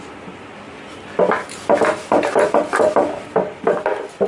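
Wooden rolling pin worked quickly back and forth over a stack of layered dough rounds on a wooden board: a run of short knocking strokes, about four a second, starting about one and a half seconds in.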